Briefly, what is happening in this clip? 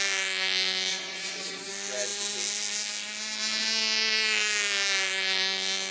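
Small two-stroke glow engine of a control-line Brodak Ringmaster model plane running at full throttle in flight.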